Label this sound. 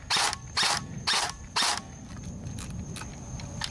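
airsoft gun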